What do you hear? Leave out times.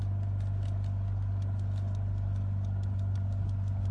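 A loud, steady low mechanical hum, like an idling engine, with a fast, even ticking over it.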